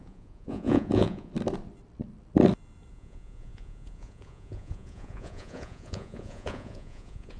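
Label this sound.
parcel unboxing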